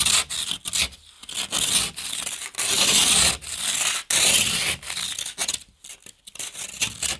Sound effects > Human sounds and actions
The sound I heard whilst I was scraping ice from a car windscreen. I was wearing Roland in-ear microphones which gives a good stereo effect as I scrape from side to side. Zoom H1e with Roland in-ear microphones.
car, cold, frost, ice, safety, scraping, vehicle, vision, windscreen, windshield, winter